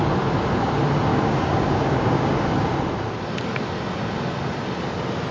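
Steady road and engine noise of a car driving on a highway, heard from inside the cabin. It eases a little about halfway through.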